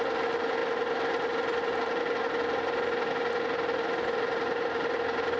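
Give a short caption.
Metal lathe: a steady mechanical hum while the spindle is stopped.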